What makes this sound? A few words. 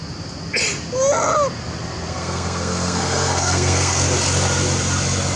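monkey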